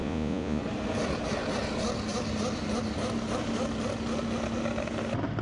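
Top fuel drag motorcycle engines idling at the starting line, a steady engine drone. Near the end the pitch climbs as an engine revs up.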